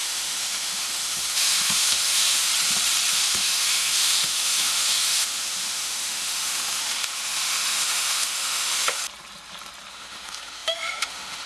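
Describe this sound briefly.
Onion, garlic and mushrooms sizzling in hot olive oil in a frying pan, stirred with a wooden spatula that scrapes and taps the pan in scattered clicks.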